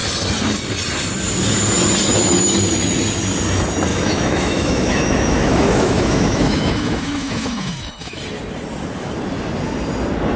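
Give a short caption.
Freight cars of CN train M356 rolling past, their steel wheels squealing against the rails on a sharp curve: many high-pitched squeals that waver, come and go and overlap over the steady rumble of the wheels. The squeal is the sign of the wheels being forced round a tight curve.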